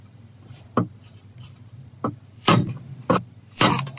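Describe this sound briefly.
Light tapping.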